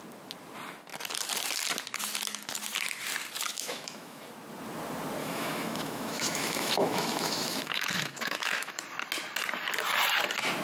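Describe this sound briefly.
Baking parchment paper crinkling and rustling in several long stretches as it is peeled back from a baked cheesecake, with a few sharp ticks in the later part.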